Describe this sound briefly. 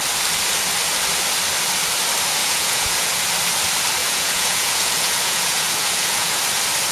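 Small waterfall cascading over rock ledges into a stream pool: a steady, unbroken rush of falling and splashing water.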